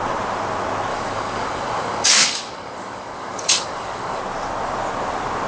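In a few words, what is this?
air pistol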